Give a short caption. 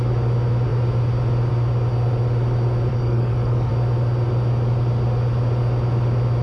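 Steady drone of a Cessna 182T's six-cylinder Lycoming engine and propeller, heard from inside the cabin in level flight, a deep even hum with no change in pitch.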